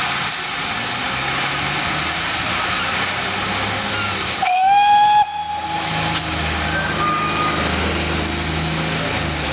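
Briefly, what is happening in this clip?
Steam locomotive hissing steadily with escaping steam.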